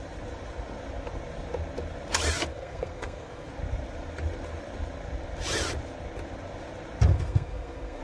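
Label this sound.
cordless drill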